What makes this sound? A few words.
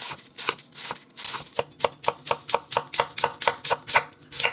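knife chopping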